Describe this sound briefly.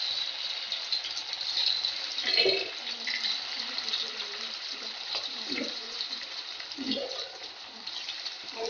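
Aval vadas (flattened-rice fritters) deep-frying in hot oil in a kadai: a steady sizzle, with a few soft bumps as more vadas are slid into the oil.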